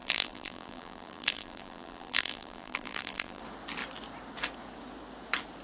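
Irregular dry crackling and crunching rustles, a sharp one every second or so with a quick cluster near the middle, over a faint steady hiss.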